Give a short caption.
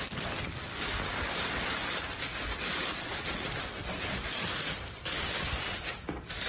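Tissue paper rustling and crinkling as hands dig through a packed cardboard box.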